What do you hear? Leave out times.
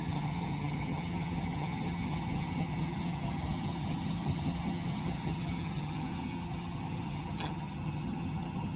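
Hitachi Zaxis 110 excavator's diesel engine running under load while its hydraulic mulcher head grinds chipped oil palm trunk, a steady rough churning.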